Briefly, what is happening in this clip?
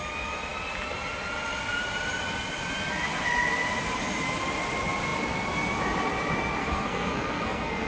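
Alstom Régiolis multiple unit pulling away from the platform and passing close.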